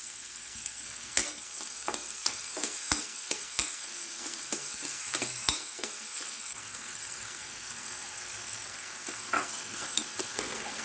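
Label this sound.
frying onion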